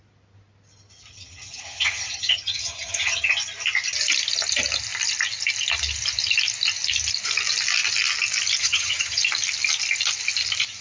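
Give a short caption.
Peeled eggplant halves frying in hot oil in a pan.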